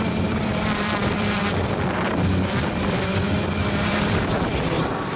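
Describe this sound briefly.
Toro 48-inch zero-turn riding mower's engine running steadily.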